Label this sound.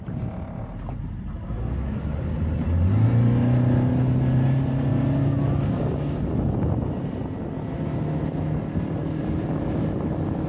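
outboard motor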